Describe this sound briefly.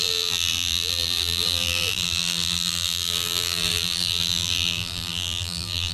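SKRC Q16 toy quadcopter's small electric motors and propellers whining in flight, the pitch wavering up and down as the throttle changes.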